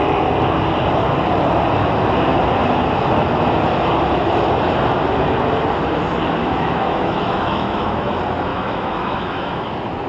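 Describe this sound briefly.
A field of Hoosier Stock dirt-track stock cars racing under green, their engines running together in a continuous drone.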